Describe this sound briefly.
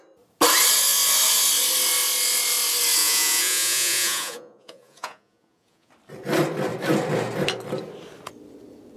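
Circular saw cutting a bird's mouth notch into a wooden rafter in two steady passes.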